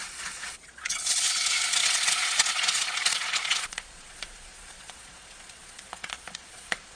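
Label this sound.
frying food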